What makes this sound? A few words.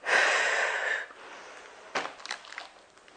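breathing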